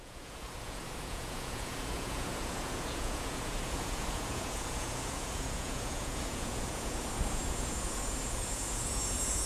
Soundscapes > Nature
Cicadas W breeze
Field recording of cicadas with the wind rustling branches
Recording, Natural, Summer, Nature, Day, Bug, Cicada